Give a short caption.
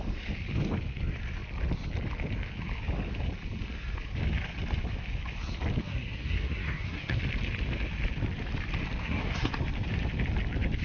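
Wind rushing over the camera microphone of a mountain bike riding down a rough dirt-and-gravel trail, with the tyres crunching and the bike rattling over bumps.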